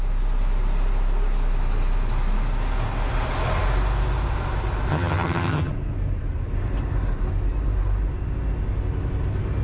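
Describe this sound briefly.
Heavily loaded semi-truck's diesel engine pulling away and accelerating, heard from inside the cab.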